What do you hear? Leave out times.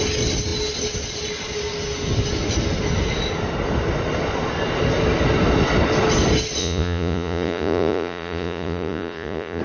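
Amtrak passenger cars rolling past, their wheels squealing in several steady high tones that change from car to car over the rumble of the wheels on the rails.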